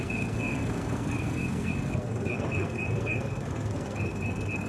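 Street traffic running, with a high steady-pitched tone pulsing in short runs of quick beeps throughout.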